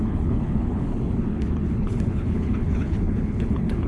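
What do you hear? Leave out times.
Airliner cabin noise: the steady low rumble of the engines and air flow, with faint scattered clicks over it.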